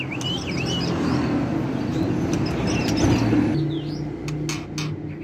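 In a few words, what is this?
white-rumped shama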